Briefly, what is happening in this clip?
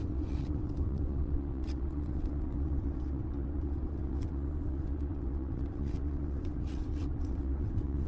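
A car driving along a city street: a steady low rumble of road and engine noise with a faint steady hum.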